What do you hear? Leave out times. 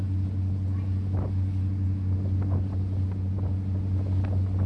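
Tour boat's engine running with a steady low drone, with water splashing briefly now and then and wind on the microphone.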